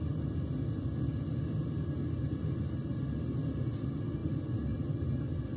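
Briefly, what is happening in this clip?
Gas burner of a homemade metal-melting furnace firing steadily, a constant low rumbling rush with the flame venting from the lid.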